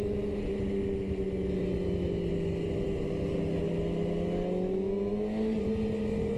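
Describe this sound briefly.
Sport motorcycle engine running at a steady cruise, heard from the saddle with wind noise.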